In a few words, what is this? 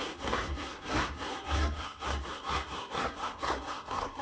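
handsaw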